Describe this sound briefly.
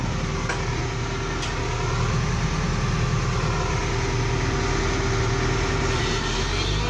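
Sumitomo SH210 excavator's diesel engine idling steadily while it warms up before work.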